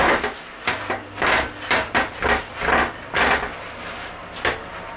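Kitchen paper patting and rubbing a wet, descaled sea bass dry: a string of irregular soft dabs and rustles, about ten in the first four and a half seconds, then quieter.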